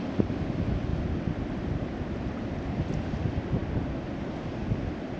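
Steady wind noise buffeting the microphone over the wash of waves on the shore.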